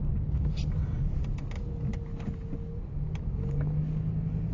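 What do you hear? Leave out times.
A vehicle's engine and tyres on a dirt road, heard from inside the cab: a steady low engine hum with scattered small knocks and rattles.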